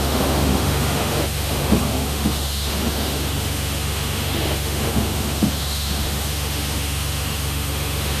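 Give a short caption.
Carpet-cleaning extraction wand spraying and sucking water out of carpet.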